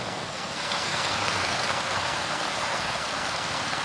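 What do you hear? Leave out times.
Thousands of hybrid magur catfish crowding at the pond surface to feed, splashing and thrashing in a dense, steady patter like heavy rain.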